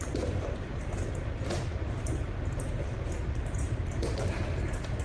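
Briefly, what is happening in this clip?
Irregular clicks and taps of a large puppy's claws and a self-moving toy ball on a hardwood floor as the puppy scrambles and pounces at the toy, a few sharper knocks standing out, over a steady low hum.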